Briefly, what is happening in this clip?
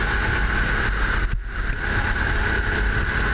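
Go-kart engine running at speed, heard from on board the kart, its pitch drifting up and down a little with the revs.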